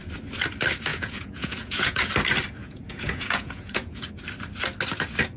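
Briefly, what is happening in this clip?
A deck of tarot cards being shuffled by hand: soft, irregular snaps and rustles as the cards riffle and slide against each other.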